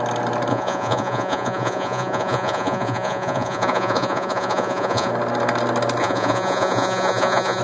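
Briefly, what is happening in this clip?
Benchtop drill press running steadily with a constant motor hum.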